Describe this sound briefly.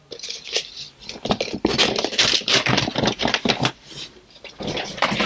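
Irregular rustling and clicking handling noises close to the microphone, coming in clusters with short pauses.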